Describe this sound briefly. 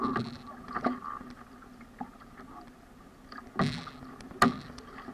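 Water rushing and splashing against the hull of an ocean ski, heard from a bow-mounted camera.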